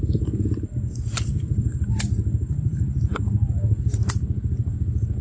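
A steady low rumble with about six sharp crackling snaps spread through it, as a macaque tears and chews green leaves; a faint, high, steady whine runs underneath.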